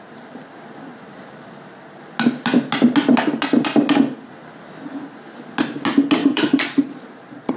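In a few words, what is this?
hammer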